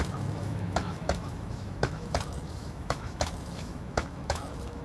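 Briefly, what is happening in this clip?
Boxing gloves punching a hanging heavy bag.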